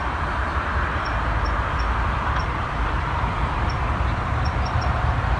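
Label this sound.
ambience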